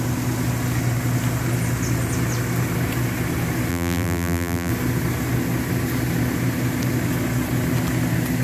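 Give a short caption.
A steady, unchanging low mechanical hum.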